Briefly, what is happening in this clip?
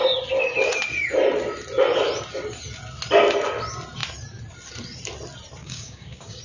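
Birds calling.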